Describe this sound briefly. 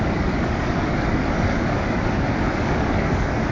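Ocean surf breaking over coastal rocks: a steady rushing wash of foaming water with a deep rumble underneath, swelling now and then as bigger waves come in.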